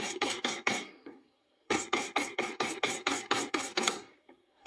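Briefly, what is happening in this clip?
Hammer tapping a steel pin to drive a new water pump seal into its seat.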